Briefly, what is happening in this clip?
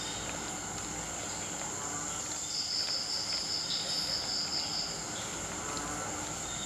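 Crickets trilling.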